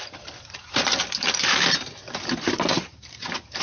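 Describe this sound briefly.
Plastic bags rustling and metal hard-drive cases clattering as they are handled and stacked on a table, in irregular bursts with short pauses and a few sharp knocks.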